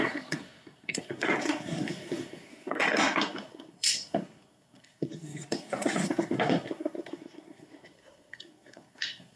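Hands taking apart the plastic casing of an old Bosch battery pack: plastic parts rubbing, scraping and clicking against each other, with a sharp click about three and a half seconds in and scattered light clicks near the end.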